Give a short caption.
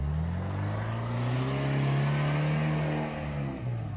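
Off-road 4x4's engine revving hard.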